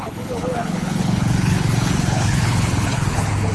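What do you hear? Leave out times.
Small camera drone's propellers buzzing close by.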